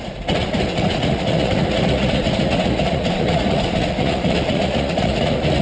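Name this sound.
bangs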